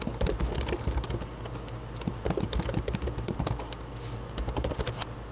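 Typing on a computer keyboard in three quick bursts of keystrokes with short pauses between.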